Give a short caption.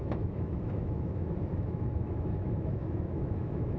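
Cabin noise of a Boeing 787-8 on its takeoff roll and climb-out.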